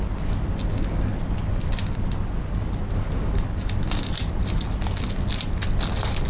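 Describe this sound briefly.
Thin tissue paper wrapping being unfolded and crumpled by hand.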